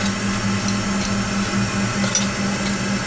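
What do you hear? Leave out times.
Metal lathe running with a steady hum, its four-jaw chuck spinning.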